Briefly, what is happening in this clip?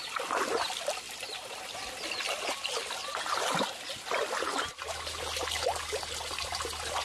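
Water trickling and splashing, broken by many short splashes and small knocks.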